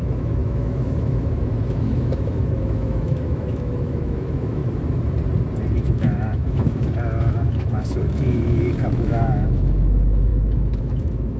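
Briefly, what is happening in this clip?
Inside the cabin of a 2007 Daihatsu Terios TX on the move: the engine running under way with steady road and tyre noise.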